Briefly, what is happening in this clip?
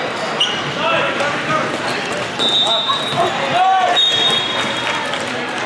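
Many overlapping voices of players and spectators echoing in a large sports hall.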